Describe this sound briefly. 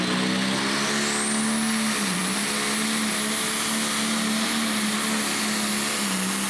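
John Deere Pro Stock pulling tractor's turbocharged diesel engine under full load on the track.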